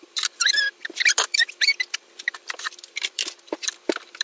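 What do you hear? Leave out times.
Small items being handled and put away on a sewing desk: scattered clicks, taps and light rattles of plastic and metal objects, with bits of rustling, over a faint steady hum.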